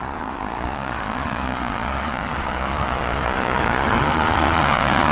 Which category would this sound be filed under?
Soundscapes > Urban